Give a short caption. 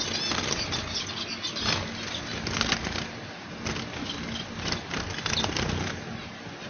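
Small cage finches fluttering their wings as they fly and hop about a wire cage, a run of short, quick wingbeat flurries, with a few brief high chirps.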